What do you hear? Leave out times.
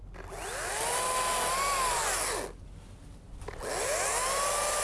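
Makita top-handle battery chainsaw cutting branches, running in bursts.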